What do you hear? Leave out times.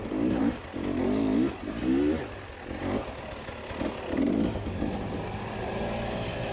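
Dirt bike engine revving up and down with the throttle.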